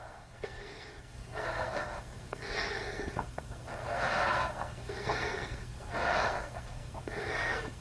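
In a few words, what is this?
breathing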